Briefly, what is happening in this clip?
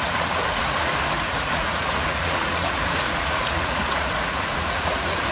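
River water running fast over a shallow, rippled bed.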